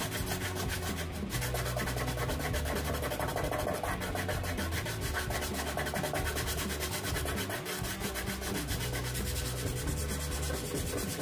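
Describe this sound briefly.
Sandpaper rubbed by hand over the flat back of an old radio's case in quick back-and-forth strokes.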